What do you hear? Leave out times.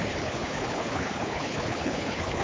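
Snow-melt mountain stream rushing steadily.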